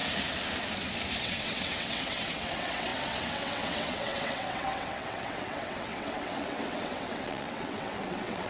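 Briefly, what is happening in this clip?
Aquarama rollover car wash running, its two vertical wash brushes spinning with a steady whirring swish.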